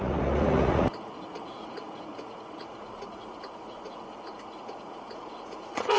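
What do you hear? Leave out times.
Steady engine and road noise of a vehicle driving, recorded from its dashcam.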